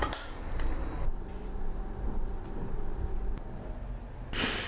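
Low rumbling handling noise from a large foil-free burrito and a plastic sauce cup being moved about close to the microphone. A short puff of breath comes near the end.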